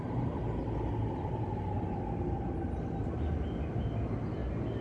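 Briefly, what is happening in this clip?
JR East E231-series electric commuter train pulling in along the platform.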